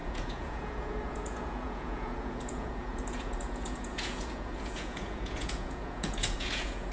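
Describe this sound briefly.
Irregular clicks of a computer keyboard and mouse, some single, some in quick runs, over a faint low steady hum.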